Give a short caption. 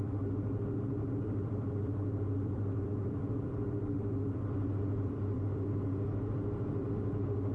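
The twin engines and propellers of a Diamond DA42 running steadily in flight, heard inside the cockpit as an even, unbroken drone.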